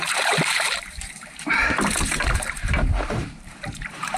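Water splashing and knocking around a fishing boat, in irregular bursts with sharp clicks and a quieter spell near the end.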